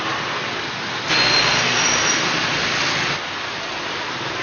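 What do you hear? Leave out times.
Steady sizzling hiss of beef grilling at a street-food stall, mixed with the stall's background noise.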